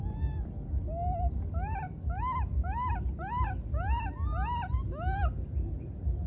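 Baby macaque crying: a run of about ten short whimpering calls, each rising and falling in pitch, about two a second, over a steady low rumble.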